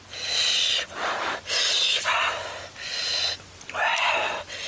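A man breathing heavily and noisily, about five breaths in and out in quick succession.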